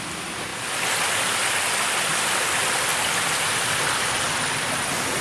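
Steady rushing of a small stream that comes in about half a second in and holds evenly, with a few footsteps near the end.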